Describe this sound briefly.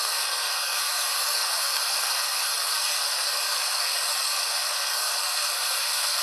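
Handheld butane canister torch burning with a steady hiss as its flame heats a branding iron.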